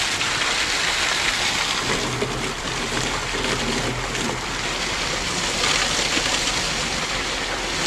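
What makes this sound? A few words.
pouring water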